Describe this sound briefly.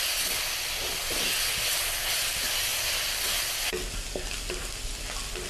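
Chopped onions sizzling in hot oil in a kadai, stirred with a wooden spatula that scrapes and taps against the pan.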